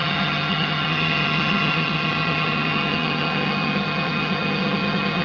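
DJI Phantom quadcopter's motors and propellers whirring steadily while it hovers, heard close up through the onboard camera's microphone.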